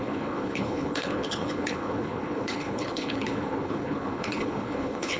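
Metal ladle clinking and scraping lightly against a stainless steel pot as chopped fried egg is lowered into the broth: a scatter of short, light clicks over a faint steady hum.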